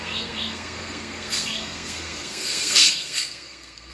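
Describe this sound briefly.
Small birds chirping in short, scattered calls over a low, steady rumble.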